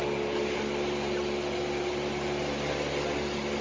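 Light aircraft's engine and propeller droning steadily in level flight, heard from inside the cabin.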